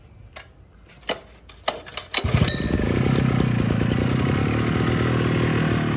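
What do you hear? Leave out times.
A Mitsubishi 43 cc two-stroke engine is handled and pull-started, with a few knocks and clicks.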